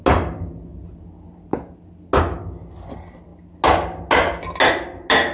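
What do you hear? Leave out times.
Hatchet splitting a wooden board into kindling.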